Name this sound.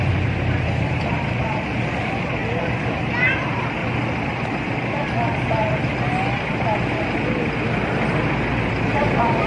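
vehicle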